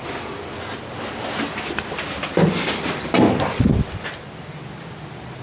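A few sharp knocks, two to three seconds in, followed by a dull thump, over faint steady room hiss.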